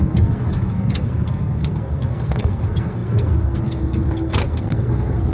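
Road and engine noise heard inside a moving car's cabin: a steady low rumble, with a few faint clicks, the clearest about a second in and about four seconds in.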